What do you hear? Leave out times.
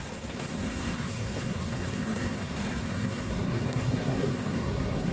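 Mackerel fillets frying in oil in a pan, a steady sizzle.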